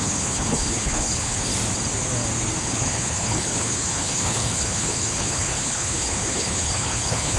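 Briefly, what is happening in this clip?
Steady high-pitched chorus of insects.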